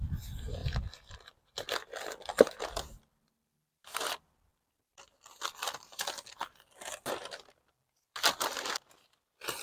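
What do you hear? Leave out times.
Cardboard shipping box being opened and white packing paper pulled out and crumpled, in irregular bursts of rustling and crinkling with short pauses.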